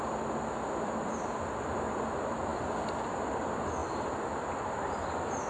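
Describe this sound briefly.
Steady outdoor background noise with a continuous high-pitched insect drone and scattered short bird chirps.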